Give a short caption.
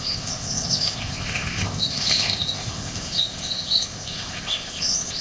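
Young domestic canary chattering in its soft, scratchy ngeriwik twitter: short clusters of quick chirps and trills, coming in bursts with gaps between. A steady low hum runs underneath for most of the time.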